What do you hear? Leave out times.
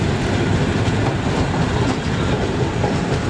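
A slow heritage train of old passenger coaches, a diesel locomotive and a steam locomotive tender rolls past close by, its wheels rumbling and clacking steadily over the rail joints.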